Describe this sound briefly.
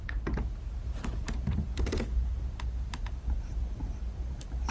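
Computer keyboard typing: scattered single key presses.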